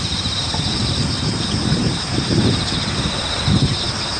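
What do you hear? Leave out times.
Insects chirping, cricket-like.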